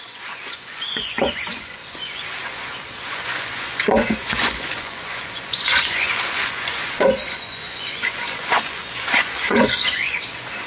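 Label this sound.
wooden sticks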